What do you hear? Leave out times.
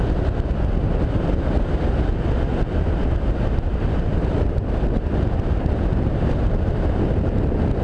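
Motorcycle riding at road speed: a steady low wind rumble buffeting the action camera's microphone, with the motorcycle's engine and tyre noise beneath it.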